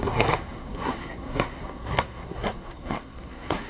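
A person chewing a mouthful of frosted oat and marshmallow cereal in milk: soft crunches about twice a second.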